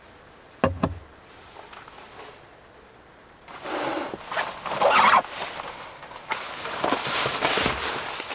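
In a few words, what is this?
person moving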